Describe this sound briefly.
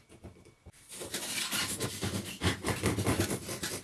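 A blue gelcoat-coated resin mould piece being handled and trimmed at a workbench with a small yellow-handled tool. There are a few light knocks and rustles.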